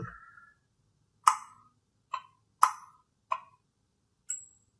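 Computer mouse clicking, about eight short, sharp clicks at irregular intervals, faint.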